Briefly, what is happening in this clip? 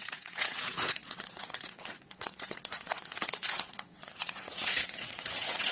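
Foil wrapper of a baseball card pack being torn open and crinkled in the hands.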